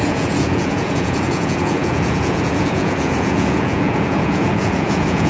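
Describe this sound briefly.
Graphite pencil scratching and rubbing on drawing paper in shading strokes, over a steady low hum.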